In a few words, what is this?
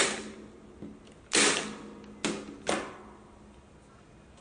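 staple gun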